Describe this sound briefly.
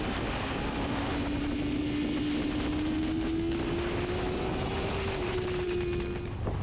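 BMW S1000RR's inline-four engine running on the move with wind noise.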